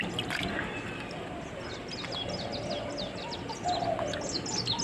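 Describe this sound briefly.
Birds chirping and calling.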